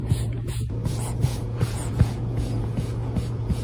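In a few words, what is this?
patting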